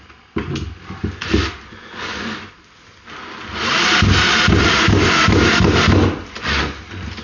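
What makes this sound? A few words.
cordless drill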